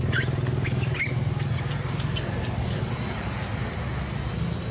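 Steady low motor hum, with a quick run of short, high squeaks and clicks during the first couple of seconds.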